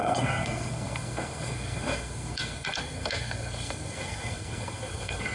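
Metal hand tools clinking: four sharp clicks in quick succession about two and a half seconds in, as a socket and extension are handled and fitted, over a low steady hum.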